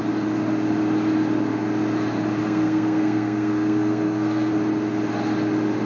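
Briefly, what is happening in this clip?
A vehicle engine heard from inside the cabin while driving a wet road, over a steady hiss of tyres and rain. The engine note holds steady.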